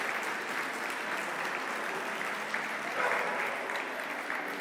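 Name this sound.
applause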